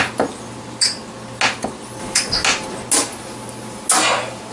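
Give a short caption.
Pats of cold butter set down one by one on a foil-lined baking pan: a series of light, irregular taps and crinkles of aluminium foil.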